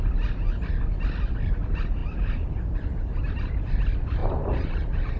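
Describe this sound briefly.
Wild birds chirping and calling in many quick, short notes, over a steady low rumble.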